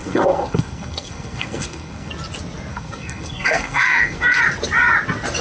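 A crow cawing, about five caws in a row starting about three and a half seconds in. Before them, faint sounds of eating with the hand and chewing.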